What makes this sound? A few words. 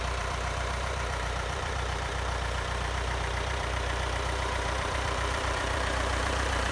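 tractor engine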